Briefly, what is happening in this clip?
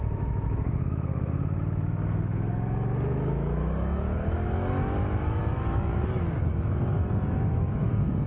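Suzuki GSX-8S parallel-twin engine accelerating hard.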